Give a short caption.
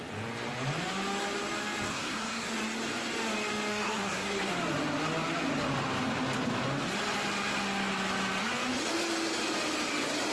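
High-powered countertop blender running on a green smoothie of greens, fruit and yogurt.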